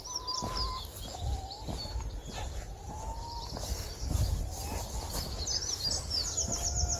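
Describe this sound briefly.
Songbirds singing outdoors.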